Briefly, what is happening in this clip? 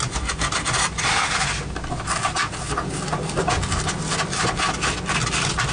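Handling noise from a paper-faced foam board model aircraft fuselage.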